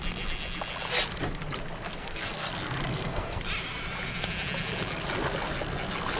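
Two-speed conventional fishing reel being cranked in low gear under load while fighting a fish, its mechanism clicking, over the steady low sound of idling twin Suzuki 250 outboard engines.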